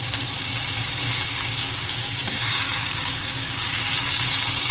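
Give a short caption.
Block of beef thigh sizzling steadily as it sears in olive oil in a hot frying pan.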